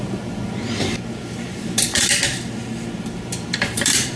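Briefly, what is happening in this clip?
Embroidery thread and needle being drawn through fabric stretched taut in a hoop, and the hoop being handled: a series of short scratchy rasps and clicks.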